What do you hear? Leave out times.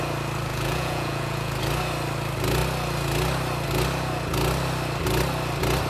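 9.5-horsepower gasoline engine of a portable mini backhoe running steadily and driving its hydraulic pump while digging, its pitch wavering slightly under load. Many short clicks and knocks sound throughout.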